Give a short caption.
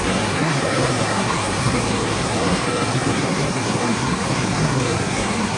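6N70 mini rice mill with a 10 hp motor running steadily while milling paddy, a continuous mechanical hum and rush of grain through the machine.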